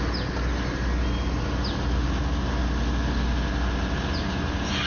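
Outdoor ambience: a steady low rumble with a few short, high, falling bird chirps spread through it, and a brief louder noisy sound near the end.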